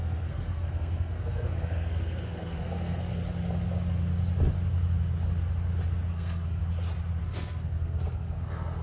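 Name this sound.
car engine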